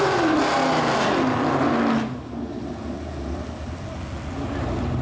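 Car engines at a drag strip. A loud engine note falls in pitch for about two seconds, then gives way abruptly to a quieter, steady low idle.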